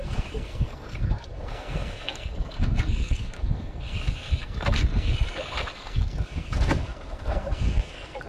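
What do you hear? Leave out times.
Wind buffeting the microphone in uneven gusts, over water lapping against a boat's hull.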